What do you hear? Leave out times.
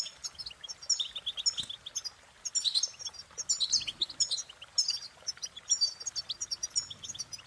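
European goldfinch singing: fast twittering phrases of high chirps and trills, broken by short pauses between phrases.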